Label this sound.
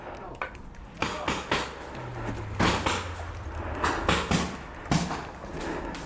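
paintball marker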